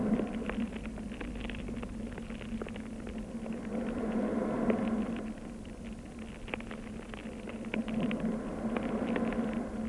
Galatas, Crete, hydrophone in the sand
hydrophone half buried in the sand at the sea
Galatas, Greece